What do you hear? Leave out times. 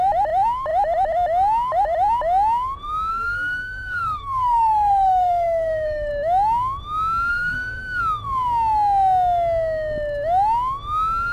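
Ambulance siren.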